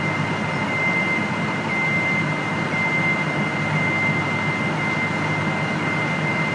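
Motion alarm on a slow-crawling powered work platform beeping repeatedly: one high tone, about one long beep a second with short gaps between, heard at a distance over a steady low city hum.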